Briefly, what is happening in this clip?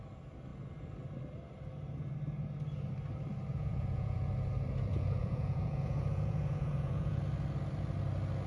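Massey Ferguson 6S.155 tractor's diesel engine running under load as it pulls a reversible plough past, its note loud and steady.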